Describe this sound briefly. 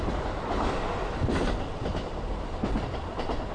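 Running sound inside a KiHa 40 diesel railcar: a steady rumble with repeated sharp clacks of the wheels over rail joints.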